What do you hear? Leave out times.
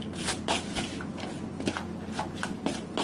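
Wooden spoon stirring seasoned shredded jackfruit in a plastic mixing bowl: irregular soft scrapes and clicks of the spoon through the fruit and against the bowl.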